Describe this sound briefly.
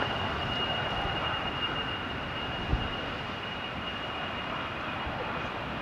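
Two F/A-18 Hornets' jet engines running on the runway, lined up for takeoff: a steady high whine over a broad rush.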